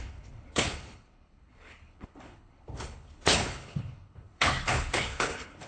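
Hammer and pry-bar blows knocking out interior wall finish during demolition. A sharp knock at the start, single knocks about half a second in and past the middle, then a quick run of four knocks near the end, each ringing briefly in the empty room.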